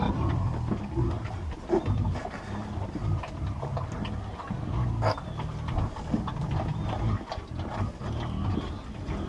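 Domestic pigs, a sow and her piglets, grunting in a run of low, repeated pulses, with scattered short rustles and clicks from piglets rooting in straw.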